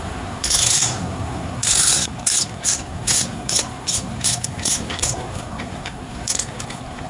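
Torque wrench's ratchet head clicking as it is worked back and forth on a lower intake manifold bolt of a supercharged GM 3800 engine while the bolt is torqued down. Two longer rattling runs of clicks come about a half and one and a half seconds in, then single clicks about two or three a second, with one last click near the end.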